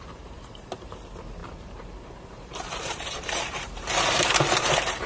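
Rustling and scraping of a bag being rummaged through by hand, starting about halfway in, loudest near the end, then dying down.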